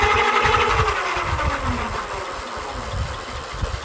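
The Mokwheel Tor Plus e-bike's 750 W rear hub motor spins the raised rear wheel on pedal assist level 4 with a steady whine. About a second in, the whine falls in pitch as the wheel slows, leaving a quieter whirr.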